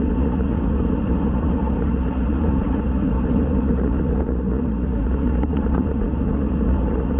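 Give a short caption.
Steady wind rush on a road bike's handlebar camera microphone, mixed with the hum of the tyres on asphalt, at around 24 mph.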